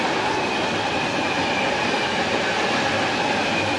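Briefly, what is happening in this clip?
A train passing on the line.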